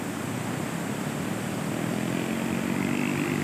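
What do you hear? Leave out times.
Steady rushing of a swollen, flooding river, muddy floodwater churning at high flow.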